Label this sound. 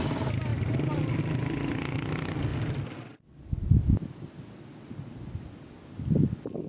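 street traffic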